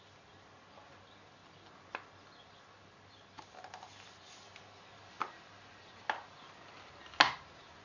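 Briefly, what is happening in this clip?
Light wooden knocks and clicks of a reclaimed rimu card box being handled, its lid and parts set down and fitted.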